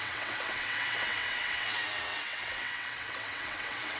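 Dinasaw T-REX automatic chainsaw chain sharpener running: its grinding wheel motor whines steadily, and twice, about two seconds apart, the wheel comes down on a chain's cutter tooth with a brief grinding noise as it sharpens it.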